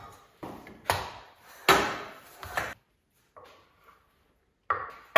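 Stainless steel pot and metal bowls being set down on a wooden cutting board: a string of separate knocks and light clanks, the loudest about two seconds in.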